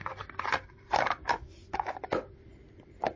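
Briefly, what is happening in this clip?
Hard plastic toy-wheel parts being handled and fitted together: a brown plastic hub cap set against the wheel, giving a series of light clicks and knocks.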